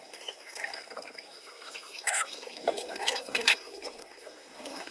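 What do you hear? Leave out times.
Laundry being washed by hand: wet clothes scrubbed and handled in water, with irregular squeaks, rubbing and splashes.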